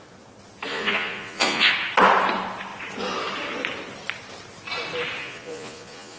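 Snooker shot: the cue tip strikes the cue ball, then sharp clacks of the balls colliding, the loudest about two seconds in, as a ball is potted, followed by a couple of lighter knocks a second or two later.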